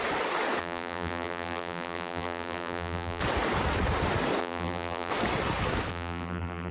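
Shallow mountain stream rushing and splashing over rocks, a steady noise of running water. From about halfway, gusts of wind buffet the microphone.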